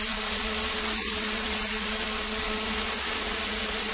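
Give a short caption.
Steady electrical hum with a stack of overtones over a faint hiss.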